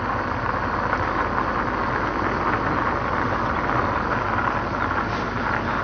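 Steady, even background noise with no distinct events, muffled and without much high end: the ambient room tone of an old film soundtrack.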